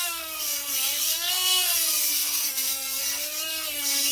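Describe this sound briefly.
Handheld high-speed rotary tool cutting into the car's body panel at the door edge, giving a continuous whine.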